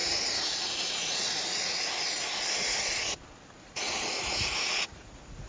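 Aerosol antiseptic wound spray hissing onto an elephant's wound: a long burst of about three seconds, a short pause, then a burst of about a second. The spray is applying medicine to a wound that is being treated.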